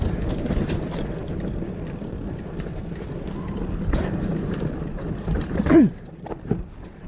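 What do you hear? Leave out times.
Mountain bike ridden fast down a rough dirt trail: a steady rumble of tyres over dirt and rocks, with frequent knocks and rattles from the bike over bumps.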